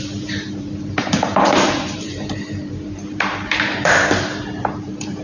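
Several light, scattered taps and clicks from handling, with a brief rustle about three and a half seconds in, over a faint steady hum.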